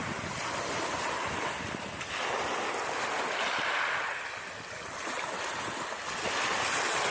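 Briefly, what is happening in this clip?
Small sea waves breaking and washing onto a shore.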